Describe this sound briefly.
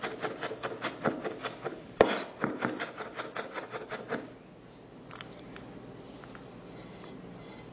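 Chef's knife mincing garlic on a wooden cutting board.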